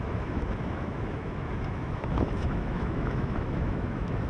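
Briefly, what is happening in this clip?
Super-typhoon wind blowing hard across the microphone.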